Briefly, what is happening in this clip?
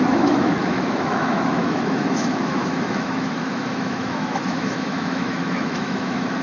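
An engine running steadily with a constant hum, with a few faint clicks over it.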